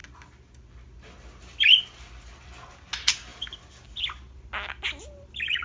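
Budgerigar giving short chirps. The loudest is a quick downward-sweeping chirp about one and a half seconds in, and several more short chirps and clicks come in the last couple of seconds.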